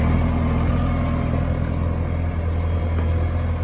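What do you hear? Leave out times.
JCB 3DX Xpert backhoe loader's diesel engine running under working load, its note swelling and easing in stretches.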